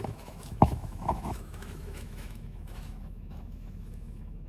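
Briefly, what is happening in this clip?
A few scattered knocks and taps from a camera and light being handled in among the engine parts.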